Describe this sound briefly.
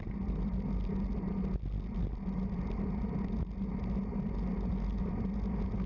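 Loud, steady wind and road noise on the microphone of a camera mounted on a road bike's handlebars at racing speed.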